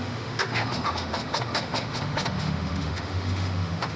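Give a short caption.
A hand ratchet clicking in runs of quick strokes while the lug nuts on a golf cart wheel are worked loose.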